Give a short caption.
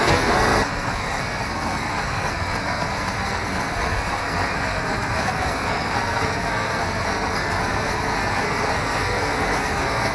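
John Deere CH570 sugarcane harvester running.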